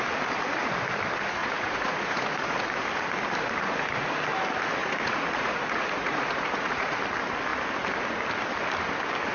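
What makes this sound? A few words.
audience applause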